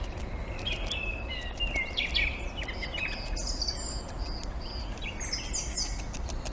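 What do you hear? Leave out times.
Several small birds singing and calling at once, a busy chorus of quick chirps and warbled phrases that overlap and never stop, over a steady low rumble.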